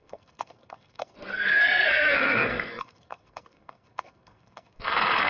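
Horse neighing with scattered hoof clip-clops: a long whinny about a second in, then more hoof clicks and a second, shorter call near the end. Both calls stop abruptly.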